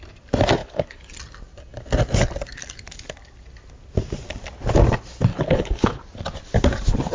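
Small cardboard accessory box being handled and opened by hand: an irregular string of short knocks, scrapes and rattles as the flaps are pulled apart and the contents (charger, mirror, keys) shift inside.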